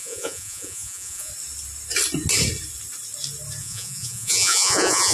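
Steel spatula knocking twice against a steel kadhai about two seconds in, then scraping and stirring through frying onions in it for the last second.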